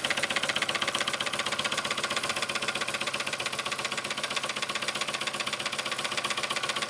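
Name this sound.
toy steam engine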